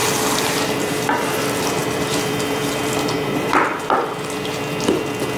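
Wooden spoon stirring chickpeas and tomato sauce in a stainless steel pan over a faint simmer, with about five light knocks of the spoon against the pan, the clearest two a little before and after four seconds in.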